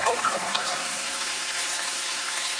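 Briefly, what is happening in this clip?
Steady rain falling on a wet road, an even hiss throughout.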